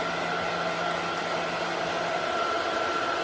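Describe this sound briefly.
Hair dryer running steadily on one setting.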